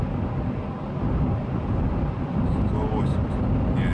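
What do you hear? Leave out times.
In-cabin drone of a Toyota Land Cruiser Prado 150 cruising at highway speed, its 2.8-litre four-cylinder turbodiesel pulling steadily under road and wind noise. The rumble stays even throughout.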